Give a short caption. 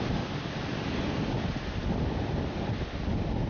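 Surf washing on the beach, a steady rushing noise, with wind buffeting the microphone.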